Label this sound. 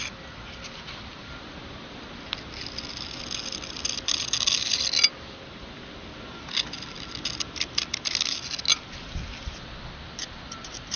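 putty knife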